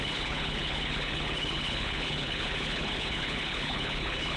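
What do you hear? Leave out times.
Air hammer on a truck-mounted drill rig boring through solid rock: a loud, steady, unbroken din of rapid hammering and rushing air, with the truck's engine running under it.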